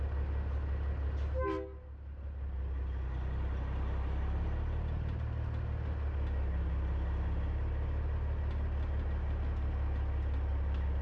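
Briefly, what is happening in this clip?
A Peterbilt 379's CAT C15 diesel engine running at low, steady revs as the truck reverses.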